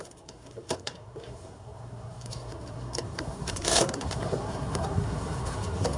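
Velcro strap being wrapped and pressed around a folding table's metal legs: scattered small clicks and rustles, with one louder rasp about four seconds in. A low rumble grows louder from about two and a half seconds in.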